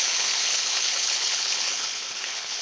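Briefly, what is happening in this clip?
Beef steaks sizzling in butter in an electric skillet: a steady frying hiss.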